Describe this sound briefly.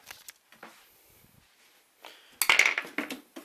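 Handling noise of a Macintosh IIci being opened with a screwdriver.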